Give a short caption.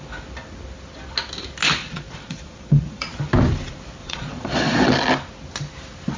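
Silicone pastry brush spreading oil over a metal baking tray.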